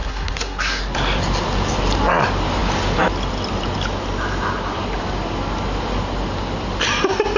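A plastic snack pouch torn open and crinkled, then a drink poured from a carton into a glass with a steady splashing rush. Near the end a different pitched sound comes in with rapid ticks.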